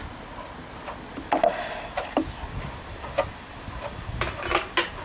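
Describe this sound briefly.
Wooden fibre picker's swinging spiked cradle clacking and knocking irregularly as it is pushed back and forth through wool fleece.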